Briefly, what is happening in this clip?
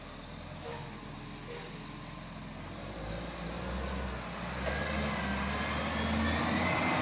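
Diesel engine of a side-loader garbage truck pulling up to a kerbside bin.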